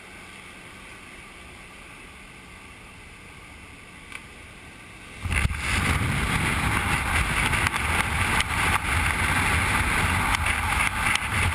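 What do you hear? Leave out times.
Jump plane's engine and propeller droning through the open door.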